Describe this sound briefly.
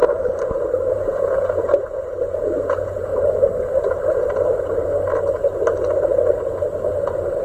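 Muffled underwater sound from a camera submerged in a pool during an underwater hockey game: a steady rush of water and bubbles with scattered clicks and knocks from sticks and puck on the pool floor.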